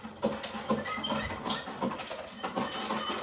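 Continuous scratchy rustling and rapid clicking of a plastic long-handled pooper scooper being scraped and worked over a playpen floor mat.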